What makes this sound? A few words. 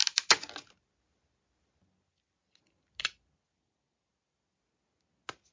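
plastic packaging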